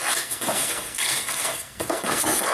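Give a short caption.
Cardboard shipping box being torn open by hand.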